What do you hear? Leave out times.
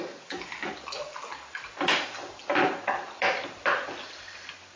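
Close-miked eating sounds from someone eating soft plantain pottage by hand: a scatter of short, wet smacks and clicks of chewing and lips.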